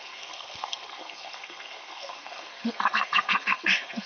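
A small stream trickling steadily, then, about three seconds in, a loud rapid staccato call of short pulses, about seven a second, sets in and goes on.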